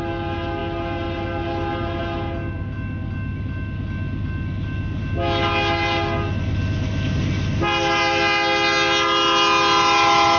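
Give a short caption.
BNSF diesel freight locomotives sound their multi-note horn for the grade crossing: a long blast, a short one and another long one, over the low drone of the engines.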